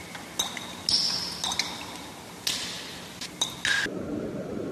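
Water dripping from a tap into a sink: about eight single drops at uneven intervals, each a sharp plink with a short ringing tone. About four seconds in, the drips stop abruptly and a steady low rushing noise takes over.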